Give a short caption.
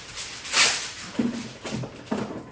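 Heavy-duty aluminum foil pulled off the roll in its box and torn off.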